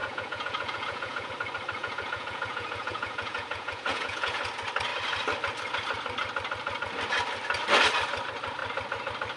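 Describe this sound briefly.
Two-wheel hand tractor's single-cylinder diesel engine running steadily with an even, rapid beat as the cage-wheeled tractor is walked through a concrete irrigation channel.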